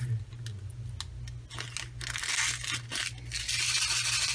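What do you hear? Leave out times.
Plastic crinkling and many small sharp clicks as tiny clear glass fillers are put by hand into a clear plastic shaker-card pocket.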